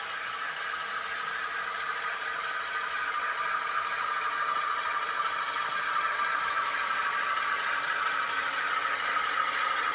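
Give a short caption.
HO scale model diesel locomotives running along the track: the whirring of their motors and gears and the rattle of their wheels on the rails, with some squeal.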